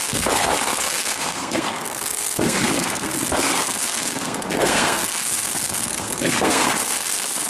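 Consumer fireworks going off: a continuous hissing, crackling spray of fountains and crackle stars, broken by about six sharp bangs of bursting shots.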